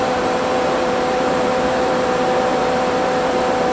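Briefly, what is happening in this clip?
Steady hum of powered-up shop machinery, with a constant mid-pitched whine over a low hiss and no change in pitch or level.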